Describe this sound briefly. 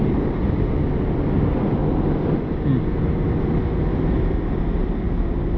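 Kawasaki motorcycle running steadily at cruising speed, its engine note under a heavy rush of wind noise on the microphone.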